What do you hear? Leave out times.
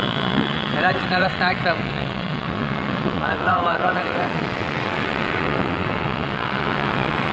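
Steady road and traffic noise from riding through busy city traffic, with a voice heard now and then over it.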